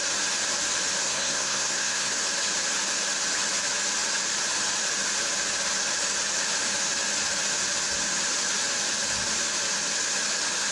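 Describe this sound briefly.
Graco 395 airless paint sprayer's gun spraying paint onto a ceiling: a steady, loud hiss of paint atomising at the tip.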